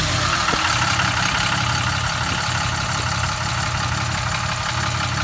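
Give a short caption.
Dodge Ram 3500 dually pickup's engine being started.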